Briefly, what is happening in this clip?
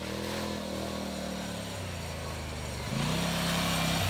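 Four-wheeler ATV engine revving and easing off as it is ridden over dirt, its pitch rising and falling.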